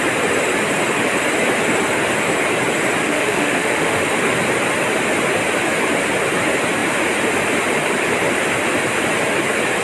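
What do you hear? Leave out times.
Steady, unbroken rushing noise that stays the same throughout.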